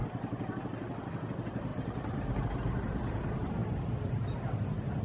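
Street traffic noise. A nearby engine with a fast, pulsing low note fades away within the first half-second, leaving a steady wash of traffic and street noise.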